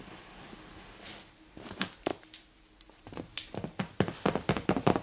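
Long acrylic fingernails tapping on a fabric sofa cushion: a few scattered taps, then a quick run of about five taps a second lasting a couple of seconds.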